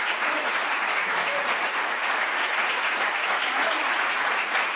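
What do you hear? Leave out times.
Audience applauding, breaking out at once and holding steady.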